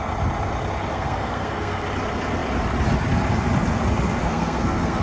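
Vehicle engine running with a steady low rumble, growing slightly louder a little way in.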